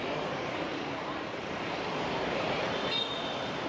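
City street traffic at night: a steady wash of passing motorbikes and cars. There is a brief high-pitched beep about three seconds in.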